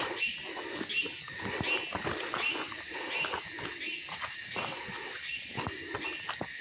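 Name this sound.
insects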